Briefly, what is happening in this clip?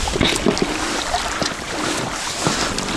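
River water lapping around an inflatable boat.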